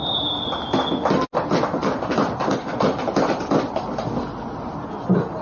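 Referee's whistle blowing for half time: a short blast, then a long final blast that ends about one and a half seconds in. Then sharp hand claps at about three a second for a couple of seconds, and a single thump near the end.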